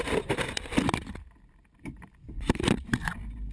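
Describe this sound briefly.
A driver in a racing suit climbing out of a rally car's seat.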